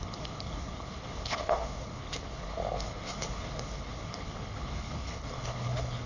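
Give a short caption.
A ferret eating treat crumbs off a hard floor right at the camera: many small clicks and crunches.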